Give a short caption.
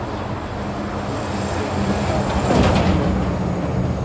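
Road traffic: a heavy vehicle passing on the nearby road.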